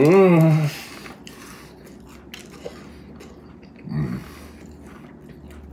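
A man chewing a mouthful of shrimp with faint wet clicks, letting out a long appreciative hum about half a second in that rises and then holds, and a second short hum later.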